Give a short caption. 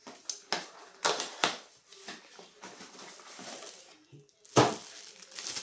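Packaging being handled and opened: a small cardboard box is pulled open and a plastic bag crinkles as a sippy cup is unwrapped. The sound is a run of irregular rustles and crackles.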